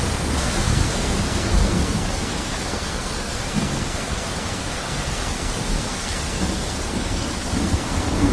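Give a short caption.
Thunderstorm: steady rain throughout.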